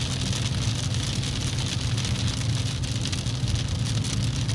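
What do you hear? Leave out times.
Steady low drone of a car's engine and road noise heard from inside the cabin, with a loud hiss of wet tyres and rain on the motorway.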